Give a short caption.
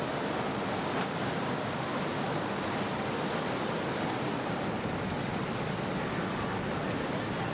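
Steady rushing noise of water churned up by the cruise ship Carnival Mardi Gras as it passes close alongside a pier.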